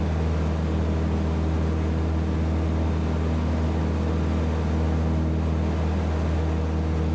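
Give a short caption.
Ultralight aircraft's engine and propeller droning steadily at cruise, a constant low hum with wind rushing past the open cockpit.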